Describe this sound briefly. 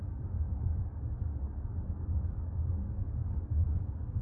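Steady low road-and-tyre rumble of a 2024 Toyota RAV4 Limited being driven, with a few faint knocks scattered through it.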